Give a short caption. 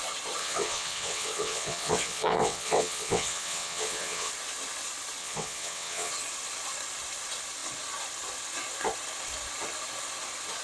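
Chopped onion, carrot and bell pepper sautéing in olive oil in a stainless steel pan, with a faint steady sizzle. A silicone spatula stirs them, scraping and knocking against the pan now and then.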